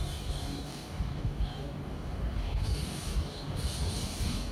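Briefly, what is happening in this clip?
Sulphur-crested cockatoo biting and tearing at a cigarette packet.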